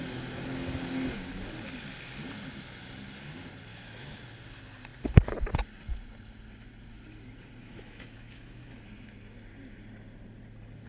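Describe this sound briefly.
Sea-Doo personal watercraft engine running, its pitch rising and falling as the throttle opens and closes.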